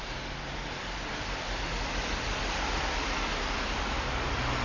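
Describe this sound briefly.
Street traffic.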